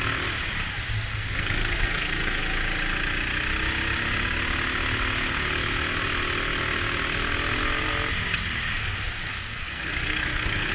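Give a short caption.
Go-kart engine running under racing throttle.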